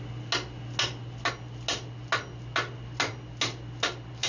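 Dead blow hammer tapping the idler shaft into a Borg-Warner T90 three-speed transmission case: a steady run of sharp, even blows, about two a second, driving the shaft through the case and the cluster gear.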